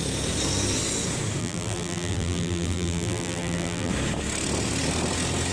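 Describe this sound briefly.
Motorcycle engine running as the bike rides along, with a steady rush of wind and road noise.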